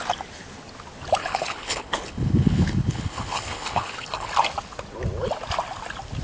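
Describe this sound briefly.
Water sloshing in a plastic basin of live fish as it is handled and carried, mixed with scattered clicks and knocks.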